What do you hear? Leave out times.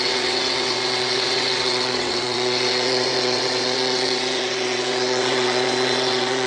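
Echo handheld two-stroke leaf blower running steadily at high throttle.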